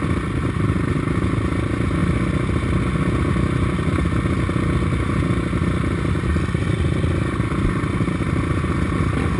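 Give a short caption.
Suzuki LTR 450 quad's single-cylinder four-stroke engine idling steadily while it waits to race, with other race quads' engines running around it, heard from a camera mounted on the quad.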